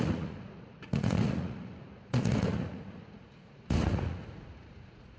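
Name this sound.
fireworks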